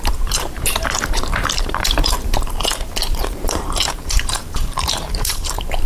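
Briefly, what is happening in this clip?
Close-miked chewing and biting of wax bottle candy: a dense run of crisp crunches and clicks as the wax shells crack and are chewed.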